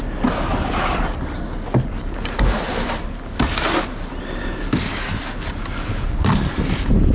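Snow shovel digging and scraping through snow: a string of irregular strokes, several ending in a sharp knock.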